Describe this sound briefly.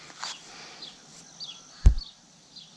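Soft rustling, crunching and clicking in pasture grass among cattle.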